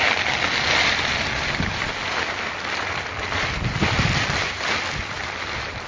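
Steady heavy rain and wind, with gusts buffeting the microphone in low rumbles, strongest about four seconds in.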